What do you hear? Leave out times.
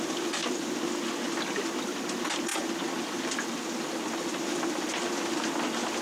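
Storm noise heard from inside a sailboat's cabin.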